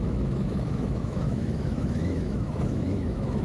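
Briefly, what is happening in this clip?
Honda Africa Twin CRF1100's parallel-twin engine running at low, fairly steady revs as the bike is ridden along, its low note rising and falling slightly.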